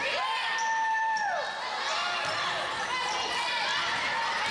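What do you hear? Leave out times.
Basketball game sounds on a hardwood gym floor: sneakers squeaking in short chirps and a basketball being dribbled, over crowd voices in a large echoing gym.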